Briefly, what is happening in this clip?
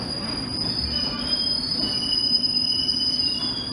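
London Underground S Stock train running into the platform and braking to a stop: a steady rumble of wheels on track.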